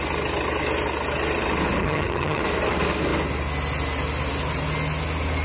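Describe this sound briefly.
Truck-mounted borewell drilling rig running loud and steady, its engine and air compressor driving the drill.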